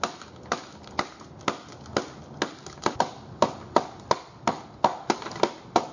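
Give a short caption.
Hammer blows on an iPad's aluminium back lying on asphalt.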